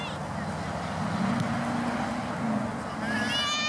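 Sideline sound of a youth soccer match: faint voices of players and spectators, a single sharp knock about one and a half seconds in, and a high-pitched shout near the end.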